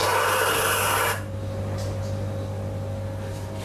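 A can of whipped cream spraying: one hiss of just over a second that starts sharply and cuts off suddenly, over a faint steady low hum.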